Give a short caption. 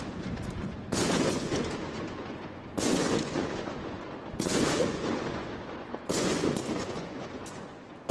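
Salute firework cake (Röder Vorschlaghammer, made by GAOO) firing its shells one after another.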